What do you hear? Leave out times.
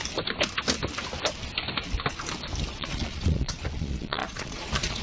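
Quarter-size hail pelting a wooden deck and the yard: a dense, irregular clatter of sharp hailstone impacts over the hiss of rain.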